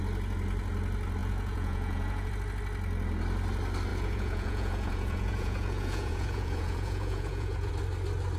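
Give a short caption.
Komatsu D20P bulldozer's diesel engine running steadily as it works.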